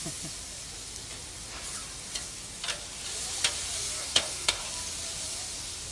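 Mushrooms, garlic and peppers sizzling on a hot plancha, with metal spatulas scraping and clicking sharply against the cooking plate several times as the vegetables are stirred.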